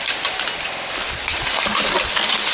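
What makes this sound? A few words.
undergrowth rustling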